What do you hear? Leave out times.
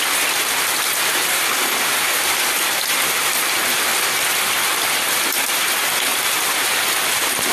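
Drizzle falling into a muddy puddle: a steady, even patter of rain with many small drop ticks.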